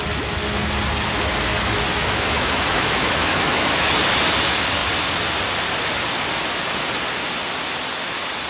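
Loud steady hiss of water hitting molten lava and flashing to steam, swelling about halfway through and then slowly dying away, over a low rumble at the start.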